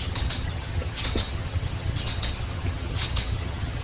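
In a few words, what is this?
computer mouse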